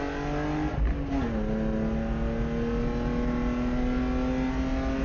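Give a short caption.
BMW E36 320i race car's 2.0-litre straight-six pulling hard, heard from inside the cockpit: the engine note climbs steadily under full throttle and drops sharply at each gear change.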